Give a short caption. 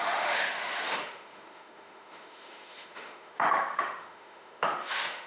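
Hand plane cutting shavings from a hardwood strip in repeated strokes, each a short rasping swish.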